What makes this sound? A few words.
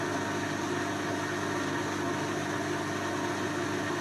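washing machine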